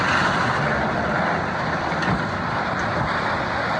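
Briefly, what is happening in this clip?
A large rusty steel gantry structure toppling over into the sea: a loud, steady noise with a low rumble throughout, with no separate crashes.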